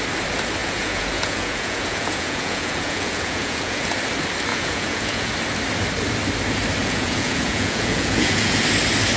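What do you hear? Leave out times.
Steady rain falling on a wet street, a constant hiss.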